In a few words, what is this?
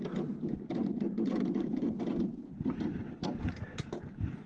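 handling noise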